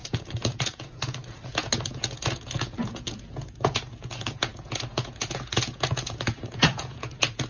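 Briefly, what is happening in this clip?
Split oak firewood crackling in the fireboxes of a wood-fired salt kiln: a dense run of irregular sharp snaps and pops over a low steady hum.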